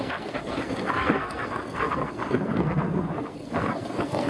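Rain and wind on a bicycle-mounted action camera while riding a wet road: an uneven rushing noise with many scattered taps of raindrops hitting the camera.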